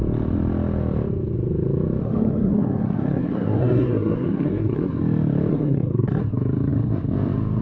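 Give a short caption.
ATV engine running and revving on the trail, its pitch rising and falling with the throttle.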